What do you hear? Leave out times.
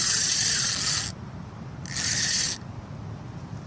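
Spinning fishing reel being wound in two quick spells, a loud whirring of the reel's gears and rotor.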